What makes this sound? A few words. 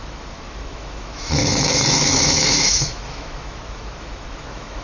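snoring person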